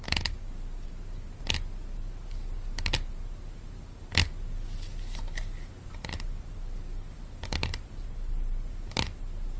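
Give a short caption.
Fingers tapping and clicking on a hard plastic Dasani water bottle.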